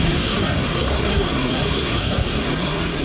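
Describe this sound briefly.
A cat meowing.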